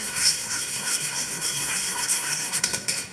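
A metal spoon stirring a thin liquid sauce in a stainless steel saucepan, clinking and scraping against the pan, easing off about two and a half seconds in.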